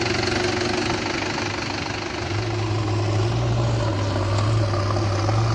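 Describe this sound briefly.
Diesel engines of a Mahindra tractor and a JCB 3DX backhoe loader running close by, a steady low hum that comes and goes.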